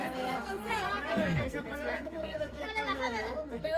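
Overlapping chatter of a group of people talking at once, several voices over one another.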